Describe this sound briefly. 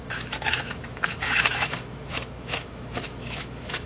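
A small plastic spoon stirring and scraping a powder-and-water batter in a plastic candy-kit tray: quick, irregular scrapes and clicks against the tray.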